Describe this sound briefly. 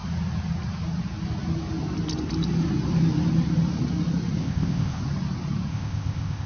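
A steady, low engine hum, like a motor idling, that swells a little mid-way.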